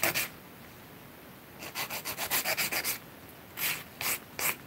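Nail file rasping back and forth across an acrylic stiletto nail, faint and scratchy. Short strokes come in bursts: a quick run of about ten strokes in the middle, then a few slower single strokes near the end.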